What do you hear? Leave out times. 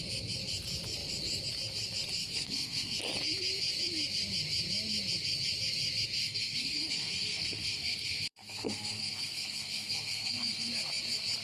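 Steady, high-pitched chorus of insects chirring.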